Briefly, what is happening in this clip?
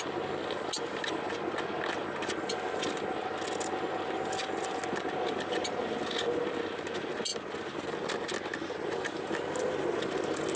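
Fillet knife slicing and scraping through snapper on a plastic cutting board: soft scrapes and scattered small clicks over a steady hiss.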